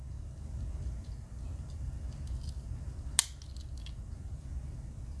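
Swiss Army knife tools snapping on their backsprings as they are closed and opened: a few sharp metal clicks, the loudest about three and a half seconds in and just before the end, over a steady low rumble.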